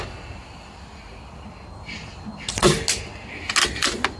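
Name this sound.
air rifle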